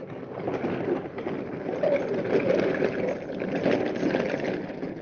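Wooden toy train, engine and coaches, pushed by hand along wooden track: a continuous rolling clatter of wooden wheels over the track that cuts off suddenly near the end.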